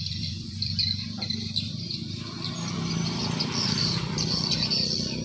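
Insects chirring steadily in a high, even haze, over a steady low hum, with a few faint knocks.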